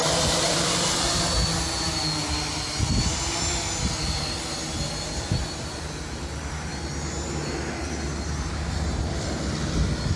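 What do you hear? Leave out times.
Electric motors and propellers of a 3D-printed Y6-layout hexacopter in flight, a high whine that wavers up and down in pitch as the throttle changes, over a dense low rumble. It swells louder a few times.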